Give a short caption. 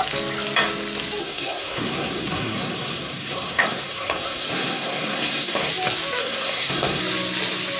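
Minced garlic and sliced onion sizzling in hot oil in a nonstick wok, stirred with a metal spatula that scrapes and knocks against the pan. The knocks come at irregular intervals.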